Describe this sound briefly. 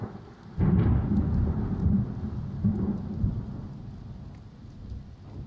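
Steady rain falling on a wet street.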